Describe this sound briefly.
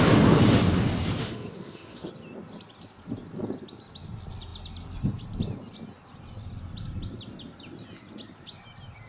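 A narrow-gauge Bord na Móna peat train of empty steel wagons passing close, its wheels rumbling and clattering over the rails. The sound is loud and steady.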